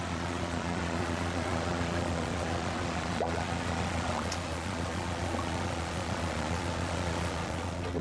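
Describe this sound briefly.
Narrowboat's Beta Marine diesel engine running steadily with a low throb.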